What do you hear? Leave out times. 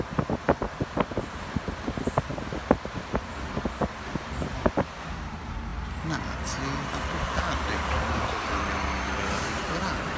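Street noise with many sharp clicks and knocks over a low rumble.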